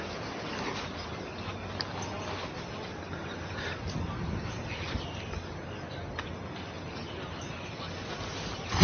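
A hybrid club strikes a golf ball off the tee with one sharp crack near the end. Before it there is a quiet stretch of open-air ambience with faint, brief bird chirps.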